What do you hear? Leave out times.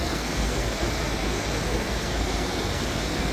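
Steady rush of river water spilling over a low dam and through shallow riffles.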